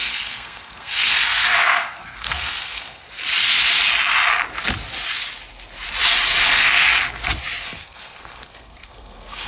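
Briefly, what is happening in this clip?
Soap-soaked sponges squeezed in a gloved hand in foamy water.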